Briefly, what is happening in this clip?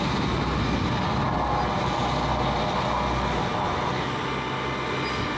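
LeeBoy asphalt paver's engine running steadily under load as the machine lays asphalt.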